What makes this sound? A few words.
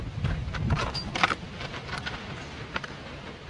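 scope rings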